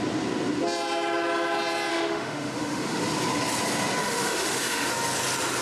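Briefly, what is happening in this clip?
Locomotive horn sounding two long blasts and a shorter third blast.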